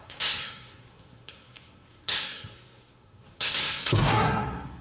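Bamboo shinai strikes and stamping footwork on a wooden dojo floor during kendo sparring: sharp cracks and thuds that echo through the hall, one about half a second in, another around two seconds, and a heavier cluster from about three and a half seconds on.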